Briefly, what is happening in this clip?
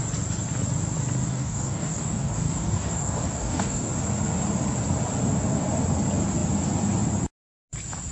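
Insects trilling steadily in a single continuous high tone over a faint outdoor hiss.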